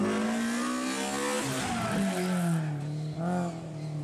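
A BMW E30 rally car's engine running at high revs through a hairpin. Its pitch drops about one and a half seconds in, blips up again briefly, then holds lower while the car slides, over tyre noise on the asphalt.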